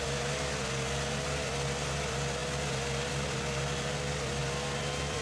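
Side-by-side UTV engine held at high revs, its pitch wavering slightly, as the machine churns through deep mud with its tyres spinning.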